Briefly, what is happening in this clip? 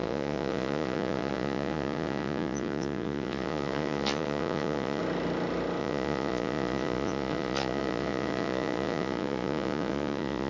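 A small engine running steadily, its even hum unchanged throughout.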